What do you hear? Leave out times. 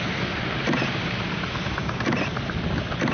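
Steady wind noise rushing over the microphone.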